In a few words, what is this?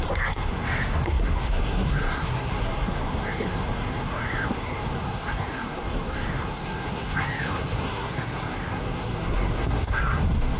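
chicken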